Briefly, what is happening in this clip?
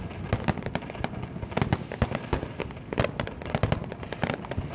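Star mine fireworks barrage: a dense, irregular run of overlapping launch thumps and shell bursts with crackle.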